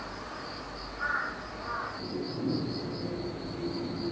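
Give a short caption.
Garden ambience.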